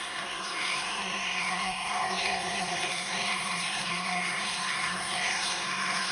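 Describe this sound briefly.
Makita DKP181 cordless brushless electric planer running steadily as it shaves the long edge of a door to trim its width.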